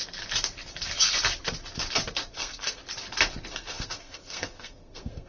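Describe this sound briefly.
A stack of trading cards being flipped through by hand, cards sliding against one another with a swish and clicking as each one is moved to the back, plus a few sharper taps on the table.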